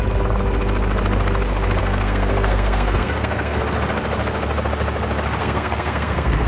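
Light helicopter flying low and passing overhead, its rotor beat and engine loud and steady. The deepest part of the sound falls away about three seconds in as it passes.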